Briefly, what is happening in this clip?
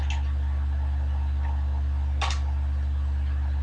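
Computer keyboard keys tapped in a quick run of about eight strokes, typing a password.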